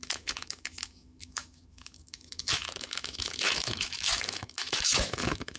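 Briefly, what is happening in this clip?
A foil booster pack of Pokémon trading cards being torn open and crinkled by hand.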